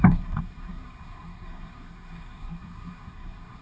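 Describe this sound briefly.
Chairlift chair's grip rolling through the sheaves of a lift tower.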